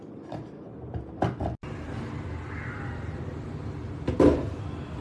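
Light clicks and taps of a plastic pump-top soap dispenser box being handled, then a single sharp plastic knock about four seconds in, the loudest sound.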